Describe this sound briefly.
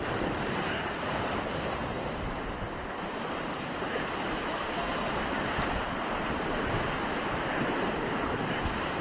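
Rushing whitewater of a river rapid in high flood flow: a steady roar of churning, splashing water all around a packraft as it runs the rapid.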